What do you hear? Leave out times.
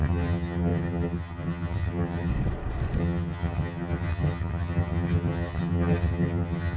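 Bicycle rolling along a concrete bridge deck, with wind buffeting the microphone as a fluttering low rumble.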